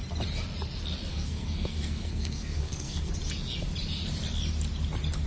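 Small birds chirping here and there over a low steady rumble, with scattered faint clicks.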